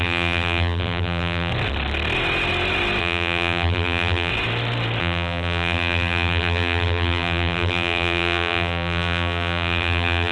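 Suzuki LT-Z400 quad's single-cylinder four-stroke engine revving hard under load in sand, its pitch rising and falling every second or two as the throttle opens and closes, over a steady rush of noise.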